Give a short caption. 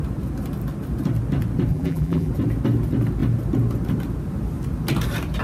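Soft, irregular tapping of a bundle of paint-loaded cotton swabs dabbed against paper on a table.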